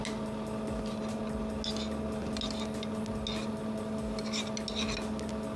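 Small ceramic sauce bowls clinking and tapping as they are handled, while wasabi yuzu sauce is poured over blue cheese. There are a few sharp clicks, the loudest about one and a half seconds in, and a cluster of light ticks near the end, over a steady background hum.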